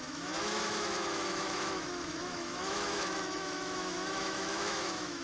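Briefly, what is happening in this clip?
The four brushless DYS BE1806 motors and propellers of a ZMR250 mini quadcopter whining, heard through the camera mounted on the quad.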